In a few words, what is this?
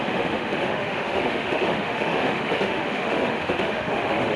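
train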